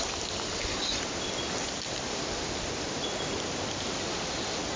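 Steady rush of a shallow river flowing, with a few light clicks in the first two seconds.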